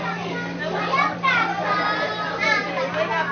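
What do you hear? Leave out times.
A group of young children chattering and calling out over one another, mixed with adult talk, with a steady low hum underneath.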